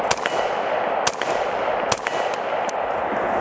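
AR-15 rifle with a 16-inch barrel, direct-impingement action and an H buffer, firing unsuppressed semi-automatic shots about a second apart. Each sharp crack is followed by a brief metallic ring.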